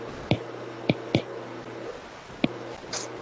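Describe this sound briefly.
Stylus tip tapping and clicking on a tablet's glass screen during handwriting.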